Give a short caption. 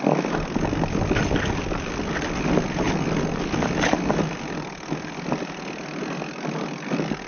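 Mountain bike riding over a leaf-covered forest trail.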